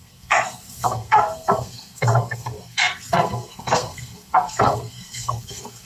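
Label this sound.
spatula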